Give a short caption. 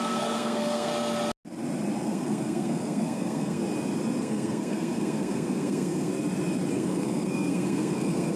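A narrow-body airliner's twin turbofan engines running at taxi idle, a steady loud rush with whining tones.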